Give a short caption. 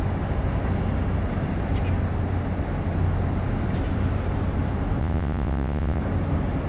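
Steady low drone of a large container ship under way close by, a constant low hum under a broad hiss.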